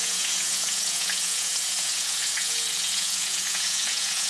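Breaded chicken cutlet shallow-frying in oil in a pan: a steady sizzle with a few faint pops.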